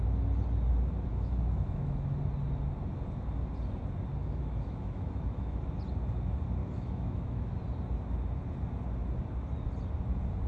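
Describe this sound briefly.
Steady low outdoor rumble, like wind or distant traffic, with a few faint high chirps of birds scattered through it.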